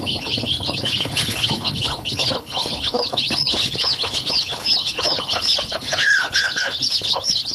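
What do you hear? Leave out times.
A flock of domestic chicken chicks peeping continuously, a dense chorus of high, short rising-and-falling peeps overlapping one another, with scattered soft ticks underneath.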